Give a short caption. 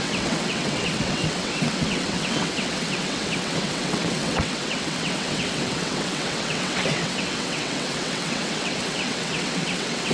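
Evening forest ambience: insects chirping in short rapid pulses over a steady hiss.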